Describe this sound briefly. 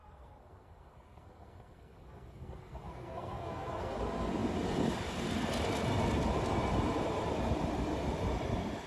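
A steam-hauled passenger train rumbles past close by, its wheels clattering over the rail joints.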